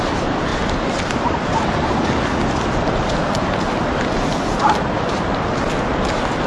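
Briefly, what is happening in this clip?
Steady wash of surf breaking on a sandy beach, mixed with wind on the microphone.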